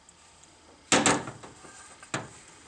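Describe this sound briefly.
Scattered metal clunks, knocks and scrapes as an intake manifold is handled and lowered into place on a Chevrolet 5.7 Vortec V8, with three sharper knocks standing out.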